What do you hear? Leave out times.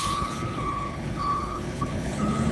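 CNG automated side-loader garbage truck working.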